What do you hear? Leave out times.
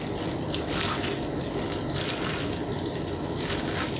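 Gloved hand tossing and squeezing sauced glass noodles and vegetables on a plate.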